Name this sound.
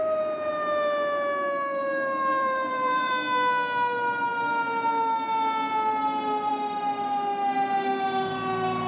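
fire truck siren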